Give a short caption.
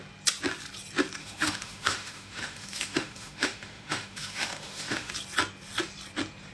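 Hard ice being bitten and chewed.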